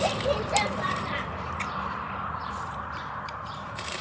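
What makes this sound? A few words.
child voice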